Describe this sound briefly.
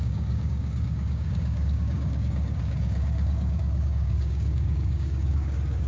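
1977 Chevy mud truck's engine idling steadily with a low, even sound.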